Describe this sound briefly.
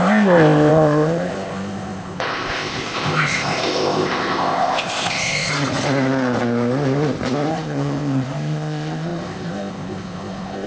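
Skoda Fabia R5 rally car's turbocharged four-cylinder engine driven hard through bends, its pitch dropping as it slows for corners and rising again as it accelerates out. Several passes are cut together.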